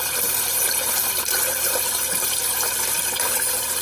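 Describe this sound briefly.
Water from a refrigerator's door dispenser running steadily into a glass carafe, with a few faint ticks. The flow is flushing air and loose carbon out of a newly fitted water filter.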